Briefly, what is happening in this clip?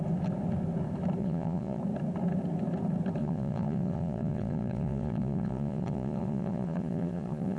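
Model freight train rolling past on the layout: a steady rumble of wheels and drive on the track, with light scattered clicks.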